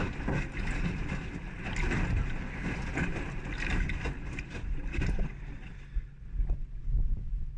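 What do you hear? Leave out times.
Beko front-loading washing machine in its rinse: the drum turns the wet laundry, and water sloshes and splashes against the door glass.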